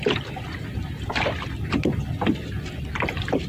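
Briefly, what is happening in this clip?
Irregular knocks and clicks on a small wooden canoe over a steady wash of water against the hull, as a handline is hauled in with a Spanish mackerel on after a strike.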